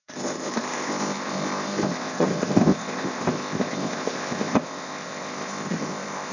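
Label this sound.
boat engine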